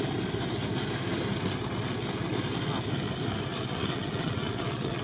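Butane canister torch burning steadily, its flame played on a spare wheel's steel rim to melt ice inside the tyre.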